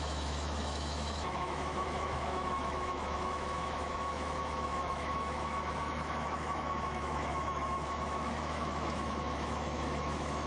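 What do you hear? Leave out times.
Engine of a tracked MeriTractor Suocco S500 running steadily under load as it pulls a MeriPeat RT-600 T rotary leveller through peat soil, with a steady hum over the low drone.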